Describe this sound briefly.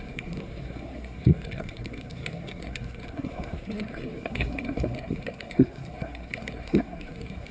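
Muffled underwater ambience picked up by a camera below the surface: a steady low rumble with bubble gurgles and a few sharp knocks.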